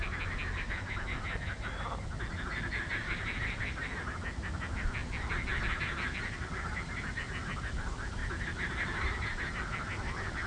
Liben Docks flooded - Frogs feast
During the flood the voices of frogs where reaching the bridge..
Česko, European Union